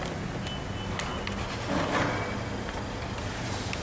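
A machine's steady low electrical hum, with a few light clicks and a brief rustling noise about two seconds in.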